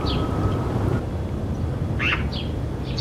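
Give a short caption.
Small birds chirping.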